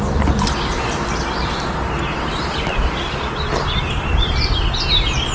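Small birds chirping, with short quick falling chirps scattered through and a run of them near the end, over a steady low outdoor rumble.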